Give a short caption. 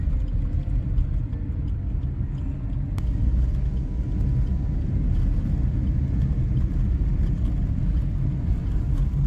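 Road and engine noise of a car driving, heard inside the cabin.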